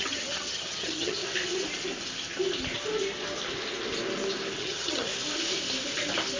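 Chicken kebab pieces deep-frying in hot oil in a steel kadai: a steady sizzling and spluttering, with a brief louder burst about two and a half seconds in.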